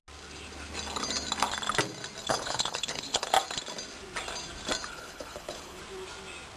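Small bell inside a cat's toy ball jingling and clinking in quick irregular bursts as a kitten bats and chases it, thinning out over the last couple of seconds.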